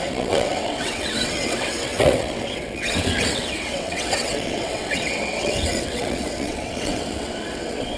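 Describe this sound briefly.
Radio-controlled off-road race cars running on a clay track, their motors whining up and down as they speed up and slow down. There are sharp knocks now and then.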